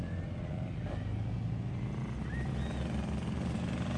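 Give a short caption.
Motorcycle engine running.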